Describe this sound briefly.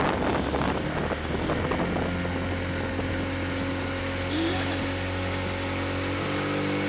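Outboard motor on a small runabout speeding up under the load of a towed inflatable tube, its pitch rising in several steps. Water rushing and wind noise run underneath.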